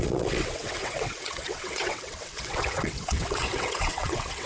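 Wind buffeting the microphone, dying away about half a second in, then faint scattered clicks and ticks.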